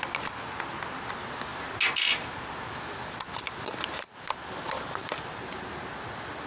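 Sharp small clicks and clacks from small plastic toy figures being handled and swapped in the fingers close to the microphone, with a short scraping rustle about two seconds in.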